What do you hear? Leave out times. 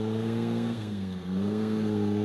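Suzuki Vitara's engine revving again and again under load while crawling through a deep rut.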